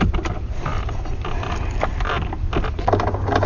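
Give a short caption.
Irregular small metallic clicks and rattles of a hand ratchet and socket working a bolt loose under a truck's dashboard.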